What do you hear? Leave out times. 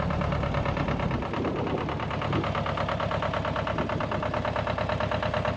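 Goldoni Transcar 28RS utility tractor's Lombardini diesel engine idling steadily.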